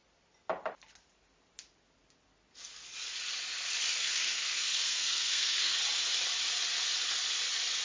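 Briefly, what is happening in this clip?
Marinated chicken thighs sizzling loudly in hot oil in a nonstick frying pan.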